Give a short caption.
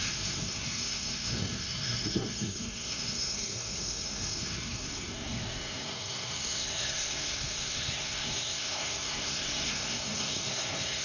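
A 450-size electric RC helicopter, a T-Rex 450 clone, flying: a steady high whine from its motor and drivetrain mixed with rotor noise. The pitch wavers up and down slowly as the helicopter manoeuvres.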